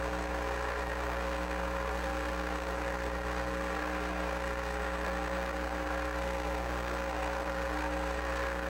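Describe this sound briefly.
Steady electrical hum with many overtones, faint and unchanging, picked up by the sewer-inspection camera's recording system.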